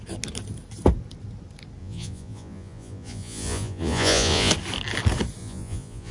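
Mechanical pencil scratching faintly on drawing paper, with a sharp tap about half a second in and a louder rasping scrape lasting about a second around three and a half seconds in.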